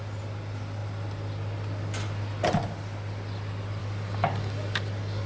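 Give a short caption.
A steady low hum runs under a few sharp knocks and clunks from a truck's cab door being handled.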